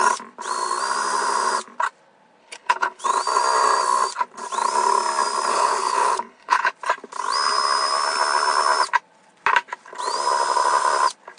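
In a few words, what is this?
cordless drill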